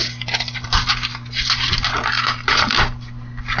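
Sheets of paper and a piece of thin metallic deco foil being handled: soft, intermittent rustling and crinkling with a few small scrapes and taps. A faint steady low hum runs underneath.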